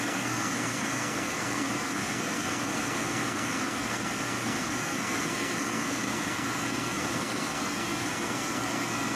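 Oil burner of an old Peerless boiler running steadily, then cutting off abruptly near the end as the new Honeywell triple Aquastat's high limit shuts it down at about 200°F.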